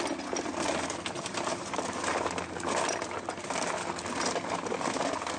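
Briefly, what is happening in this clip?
Homemade trommel, a cement mixer driving a mesh sieve drum, running with a steady motor hum while stones and soil rattle and clink in the turning drum.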